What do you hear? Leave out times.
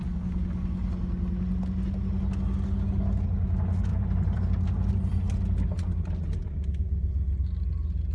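Car engine and road noise heard from inside the cabin while driving: a steady low drone.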